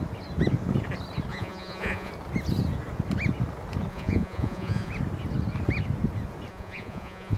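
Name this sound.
grebe chick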